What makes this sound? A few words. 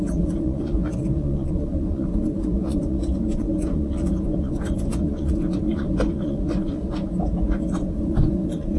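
fried chicken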